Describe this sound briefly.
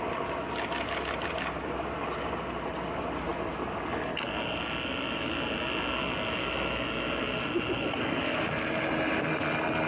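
Camera shutters firing in continuous-shooting bursts.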